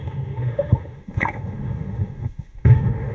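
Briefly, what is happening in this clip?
Water sloshing and gurgling close to the microphone in irregular muffled swells.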